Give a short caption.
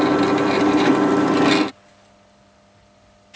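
Drill press boring centre holes through octagonal pine blocks: two steady runs of the motor and bit.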